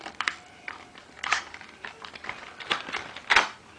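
Irregular sharp clicks and short crackles of a wire tie being cut off a Beyblade fusion wheel and the part being handled in its packaging. The loudest snap comes about three and a half seconds in.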